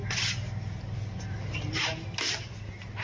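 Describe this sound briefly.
A putty blade scraping wall care putty across a wall: about eight short, unevenly spaced scraping strokes over a steady low hum.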